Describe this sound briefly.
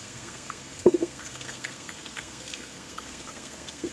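European badger eating chips from a tray: wet chewing and crunching heard as many small scattered clicks over a steady hiss.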